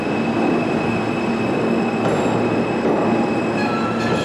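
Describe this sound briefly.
Alstom R160 subway train pulling into an underground station and slowing, a loud steady rumble of wheels on rails.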